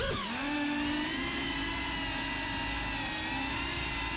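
Brushless motors and ducted propellers of a CineLog35 FPV cinewhoop whining steadily in flight, the pitch swooping up and back down once just after the start as the throttle is blipped.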